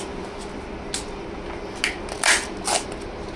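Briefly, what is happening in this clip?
Peel-off lid being pulled off a plastic chocolate cup by gloved hands: scattered crinkles and clicks.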